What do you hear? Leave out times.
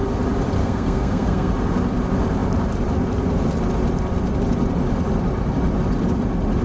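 Opel Blazer cruising at highway speed, around 100 km/h, heard from inside the cabin: a steady mix of engine drone, tyre roar and wind noise.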